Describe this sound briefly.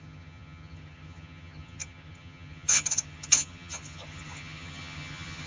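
A few sharp clicks and taps of metal parts as a new carburetor and its gasket are fitted onto a 212cc Predator engine's intake.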